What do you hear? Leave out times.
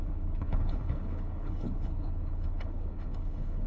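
Rosenbauer airport fire truck's engine running steadily at idle, a low even hum. A few light knocks come from someone climbing down the truck's handrail and ladder.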